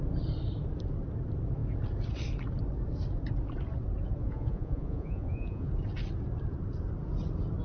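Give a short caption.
A bamboo fishing pole being swung and recast.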